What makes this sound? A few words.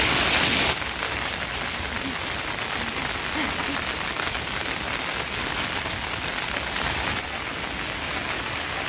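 rain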